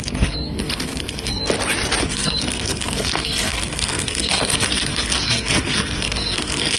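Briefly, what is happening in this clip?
Plastic packaging crinkling and rustling as it is handled and unwrapped, with many sharp crackles.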